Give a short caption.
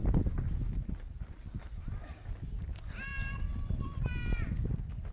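Spectators at a road race shouting encouragement to passing runners.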